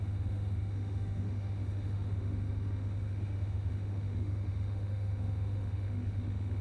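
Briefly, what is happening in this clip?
Hitachi passenger elevator car travelling up one floor, heard from inside the car: a steady low hum.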